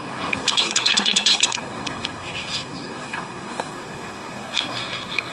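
Nubian goat kid biting off and chewing grass close by: a dense run of crisp crunching clicks about half a second in, then scattered single clicks.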